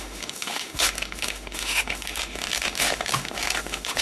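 Plastic blister pack of soft-plastic fishing baits crinkling and crackling irregularly as it is handled by hand.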